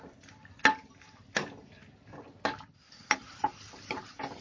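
Spatula stirring cashews, almonds and raisins frying in ghee in a non-stick kadai: seven or so sharp knocks and scrapes against the pan at irregular intervals, with a faint sizzle of the hot ghee growing near the end.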